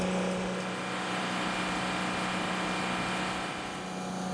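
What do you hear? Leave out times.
Machinery running steadily.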